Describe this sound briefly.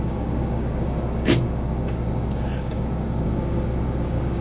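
A steady low mechanical hum with a few light clicks and knocks over it.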